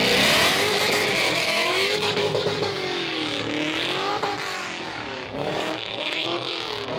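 Red BMW E36 drift car launching hard with a loud burst of wheelspin and tyre noise, the engine revving high. Its engine note then rises and falls over and over as it drifts away, growing fainter.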